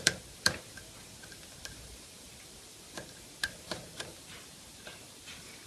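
Great spotted woodpecker pecking at a Siberian pine cone: sharp, irregular taps of its bill, a quick run of three loud ones at the start, another group around the middle and fainter ones near the end.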